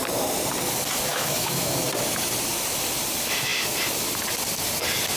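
Patties sizzling on a small portable charcoal grill: a steady hiss with scattered pops and clicks, the sharpest just after the start.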